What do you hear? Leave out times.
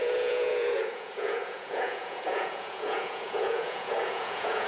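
O-gauge model trains running.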